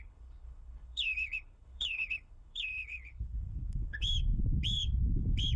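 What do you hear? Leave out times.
Finger whistling imitating shorebird calls: first a common greenshank.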